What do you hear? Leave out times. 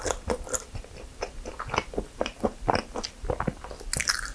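A person biting and chewing cinnamon rolls. The sound is a steady run of irregular small crunches and wet chewing clicks.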